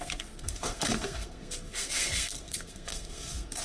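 Cardboard box being picked up and handled: a knock about a second in, then cardboard rubbing and scraping with small clicks.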